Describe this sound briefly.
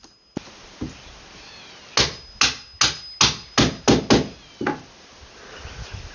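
Steel hammer driving nails: one blow.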